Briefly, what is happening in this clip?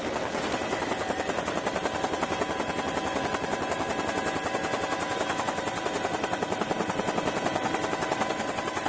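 Bell UH-1 Huey helicopter in flight, heard from the cabin by the open door: a steady, loud turbine-and-rotor noise with several held whining tones and a fast, even rotor beat.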